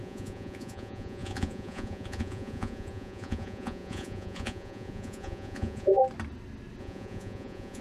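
Computer keyboard keys and clicks tapping irregularly for about five seconds. One louder short sound with a brief pitched note comes about two-thirds of the way in.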